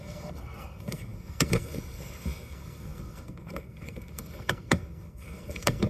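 Hand work on a power steering hose and its clamp: a few sharp clicks and knocks, one about one and a half seconds in, two about four and a half seconds in, and a cluster near the end.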